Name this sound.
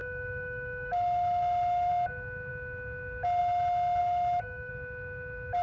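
level crossing alarm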